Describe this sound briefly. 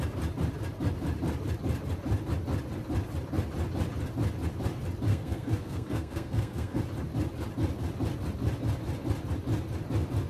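Small fishing boat's engine running steadily underway, with a fast, even chugging pulse.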